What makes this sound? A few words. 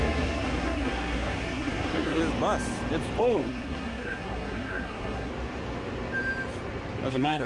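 bus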